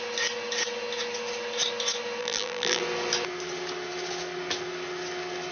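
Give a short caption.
Hand file scraping across a steel axe head in quick, even strokes.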